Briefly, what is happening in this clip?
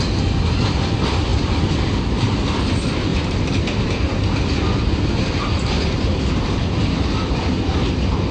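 Freight train of chemical tank containers hauled by a pair of Renfe class 253 electric locomotives.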